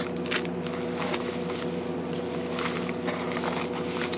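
Clear plastic packaging crinkling and rustling as it is handled, in irregular crackles, over a steady background hum.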